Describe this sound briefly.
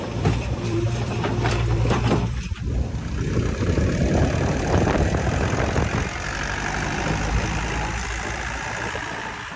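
Heavy diesel machinery running, a backhoe loader and tractors at work, with scattered clanks and knocks.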